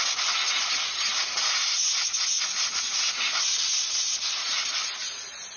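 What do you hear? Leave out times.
Compressed-air blow gun blasting air over a grimy small-engine carburetor to blow the dirt off, a loud continuous hiss that swells and eases as the nozzle is moved around.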